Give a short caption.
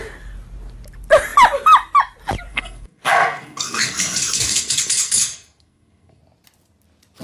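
Corgis barking and snarling at each other in harsh, noisy bursts.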